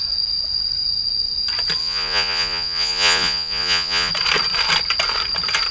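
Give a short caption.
Steady, high-pitched insect drone, like crickets.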